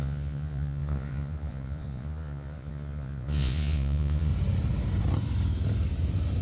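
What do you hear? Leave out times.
Harley-Davidson V-twin motorcycles riding past at low speed one after another, their engines rumbling steadily.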